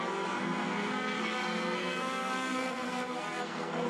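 A pack of four-cylinder compact race cars running at racing speed on the oval, several engines held at high revs at once. Their tones overlap in a loud, steady drone that shifts only slightly in pitch.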